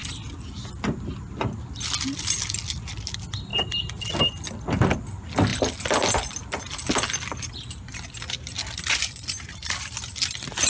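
Irregular clicks, knocks and rustling of a car's rear door being opened and a toddler being settled into his car seat.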